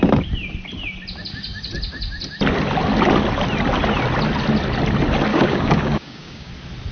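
A sharp knock, then birds singing, with a fast run of repeated high notes. After a cut a steady rush of wind and water comes from the moving kayak, birds still calling over it, and it drops to a quieter stretch near the end.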